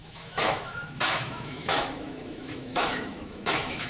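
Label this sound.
hammering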